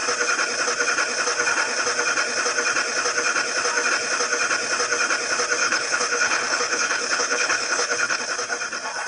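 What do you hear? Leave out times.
A steam-locomotive sound decoder plays through a Hornby A4 model's small speaker: a fast, steady run of exhaust beats and steam hiss.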